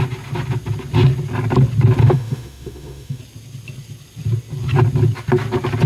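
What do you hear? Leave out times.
Metal palette knife scraping along the dried hot-glue edge of a watercolour paper pad, in irregular strokes with small clicks, mixed with the rustle of the pad being handled.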